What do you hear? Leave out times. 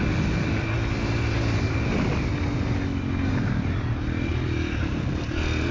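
A small pit bike's engine running under way on a dirt trail, its note rising and falling as the throttle opens and closes.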